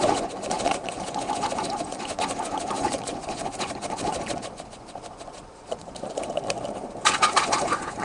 Sound effects > Objects / House appliances
TOONWarb-Blue Snowball Microphone, CU Warble, Squishy, Watery Nicholas Judy TDC
A squishy watery warble.